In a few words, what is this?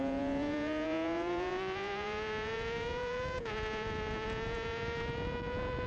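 motorcycle engine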